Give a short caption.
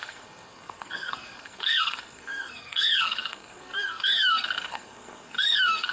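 A limpkin calling over and over.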